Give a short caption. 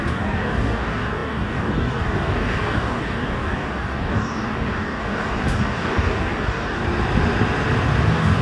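Road traffic at a city intersection: trucks and vans passing with steady engine and tyre noise.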